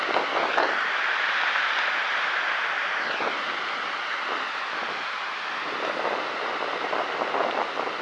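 Steady rushing noise, with a sweeping change in tone about a second in and again near three seconds.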